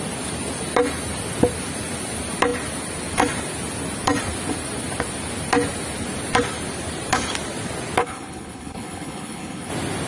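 A blade chopping into a wooden pole: about ten sharp strikes, under a second apart, some weaker than others, that stop about eight and a half seconds in.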